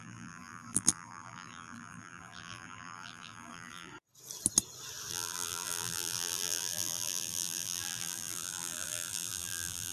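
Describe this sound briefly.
Water spraying from a hand-held hose onto lettuce beds.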